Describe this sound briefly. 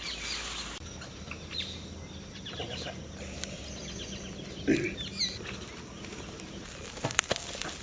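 Aluminium foil crinkling and rustling under hands, with scattered knocks and clinks of metal plates and a lid being handled. The sounds come in short bursts with quieter stretches between them.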